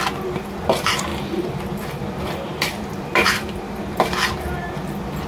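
A spoon stirring thick, oily spice masala and jackfruit chunks in a ceramic dish, with several sharp clinks of the spoon against the dish at irregular moments and soft squelching of the mixture between them.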